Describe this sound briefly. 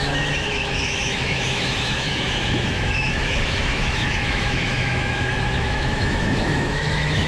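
Electric go-kart motor whining, heard from on board the kart, its pitch rising and falling with speed through the corners over a steady rushing noise.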